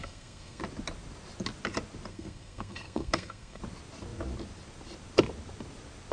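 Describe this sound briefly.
Irregular small plastic clicks and taps as the 2008 Hyundai Santa Fe's inside door handle and its trim bezel are worked and pushed into place in the door panel.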